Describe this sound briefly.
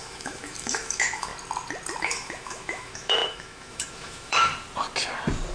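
Vodka glugging and splashing as it is poured from a glass bottle into a glass jar of pomegranate seeds, a quick run of small drip-like sounds.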